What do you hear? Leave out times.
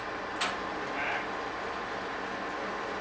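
A 1943 Sidney 16x54 engine lathe running with a steady gear-drive hum.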